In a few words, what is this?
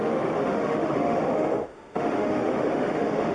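balloon burner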